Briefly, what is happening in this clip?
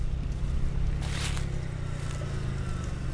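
A car drives up over grass and stops, its engine running with a low rumble that shifts in pitch as it approaches.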